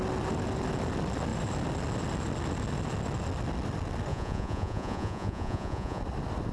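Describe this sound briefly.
Tuned Audi RS6 accelerating hard down a drag strip.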